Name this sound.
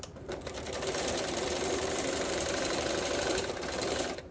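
sewing machine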